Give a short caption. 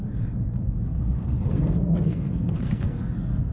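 Wind buffeting the microphone as a steady low rumble, with faint rustles and small plastic clicks as a folded DJI Mini 2 drone is handled and its gimbal guard pulled off.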